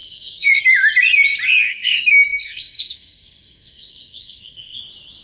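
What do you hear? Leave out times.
Common blackbird (Turdus merula) singing.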